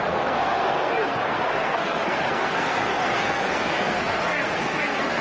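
Football match broadcast ambience: a steady wash of noise with faint, distant shouts.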